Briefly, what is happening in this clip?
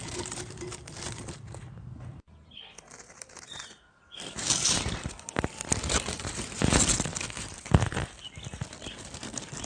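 Guinea pigs eating, tearing at and crunching greens and flowers in a dense run of crisp crackles and clicks.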